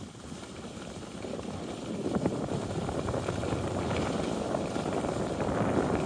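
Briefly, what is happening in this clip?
Wind rushing over the microphone of a camera on a descending skier, with the hiss of skis sliding on groomed snow.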